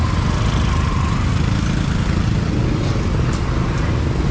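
Busy street traffic with motor vehicle engines running close by, a steady low rumble with no break.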